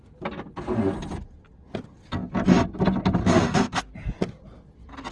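An aluminium underbody protective plate being handled and fitted under a car: irregular bursts of metal rubbing and scraping, with a knock right at the start and a few more through the middle.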